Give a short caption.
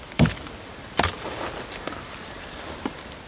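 Hatchet striking a wooden stick on a log.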